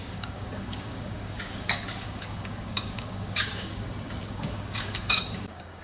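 Cutlery and dishes clinking on a table, a few sharp clinks with the loudest about four and a half seconds in, over a steady low hum that drops near the end.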